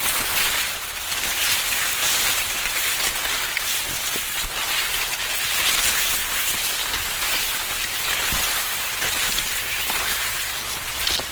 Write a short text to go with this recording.
A slow walk through a sweet corn field. The sound of the leaves passing by. Alscheid, Maisfeld, Ein langsamer Gang durch ein Maisfeld. Das Geräusch der Blätter. Alscheid, champ de maïs, Une lente promenade à travers un champ de maïs. Le son des feuilles quand on passe. Project - Klangraum Our - topographic field recordings, sound objects and social ambiences